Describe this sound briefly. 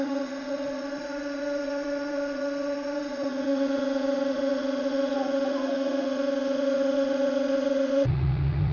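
Hydraulic press running as its ram presses down on a carbon fiber bolt.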